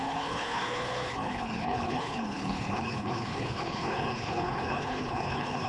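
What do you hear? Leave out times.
Superstock speedway car's engine heard from inside the cockpit at racing speed.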